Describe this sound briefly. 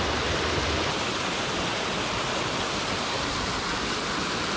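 Mountain stream pouring over small cascades and waterfalls between boulders: a loud, steady rush of water.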